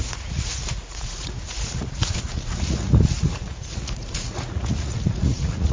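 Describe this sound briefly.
Uneven low rumble of wind on the microphone, with scattered rustles and knocks from a handheld camera.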